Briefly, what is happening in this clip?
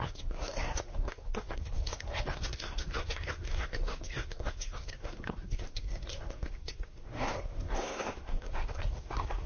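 Close-miked slurping and chewing of noodles picked up with chopsticks, long sucking slurps between wet chewing, mouthful after mouthful.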